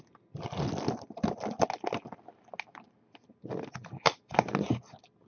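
Plastic wrapping crinkling and a cardboard box rustling as a boxed, framed jersey is handled, in irregular bursts with a sharp knock about three-quarters of the way through.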